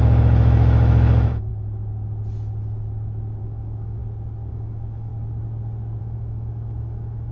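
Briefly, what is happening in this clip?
Ram 1500's 5.7 L Hemi V8 idling with a straight-pipe muffler bypass: a loud, steady exhaust rumble heard from under the truck.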